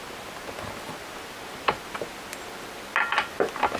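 Metal clicks and clinks of a spark plug wrench working on the clutch cover nuts of a Jonsered chainsaw, as the nuts are loosened: a single click about two seconds in, then a quick run of clicks near the end.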